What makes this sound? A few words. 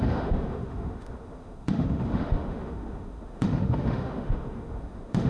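fireworks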